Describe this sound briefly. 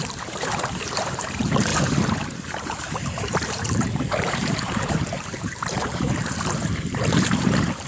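Wind buffeting a phone's microphone in uneven gusts, over calm, shallow sea water rippling gently at a sandy shore.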